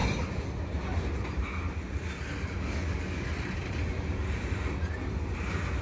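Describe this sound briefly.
Freight train's tank cars rolling past: a steady rumble of steel wheels on rail.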